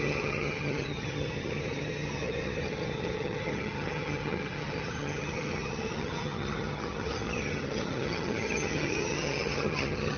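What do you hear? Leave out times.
A low motor hum that starts and stops several times, with voices in the background.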